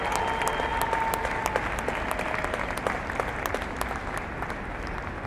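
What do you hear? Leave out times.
Audience applause, many hands clapping, slowly dying down.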